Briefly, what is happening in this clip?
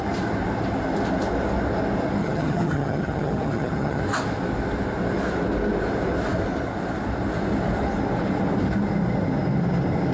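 Electric train on the metre-gauge Bernina line running steadily along the track, heard from the cab: a continuous rumble of wheels on rails with a few sharp clicks.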